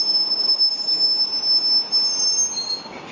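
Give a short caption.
A train on the tracks.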